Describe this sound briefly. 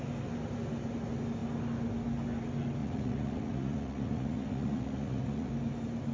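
Steady low electrical hum of refrigerated meat display cases and store ventilation, unchanging throughout.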